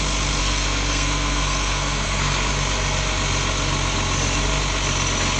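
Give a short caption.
Iveco side-loader garbage truck's diesel engine idling.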